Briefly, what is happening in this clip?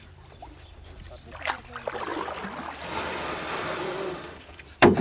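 Handling noise from live lobsters being lifted and moved in a styrofoam cooler: scattered clicks and scrapes.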